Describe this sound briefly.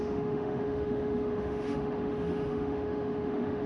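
Strong storm wind blowing: a steady rushing noise with a steady hum mixed in.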